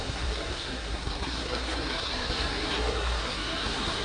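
A steady low rumble of background noise with a few faint light clicks about two to three seconds in.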